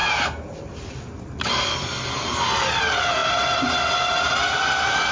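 Motorised actuator of a remote-control flail mower whining as it opens and closes the mower's feed-inlet flap. The whine falls in pitch, stops for about a second, then starts again and settles into a steady tone.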